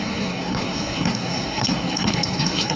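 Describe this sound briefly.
Basketball bouncing on an outdoor concrete court.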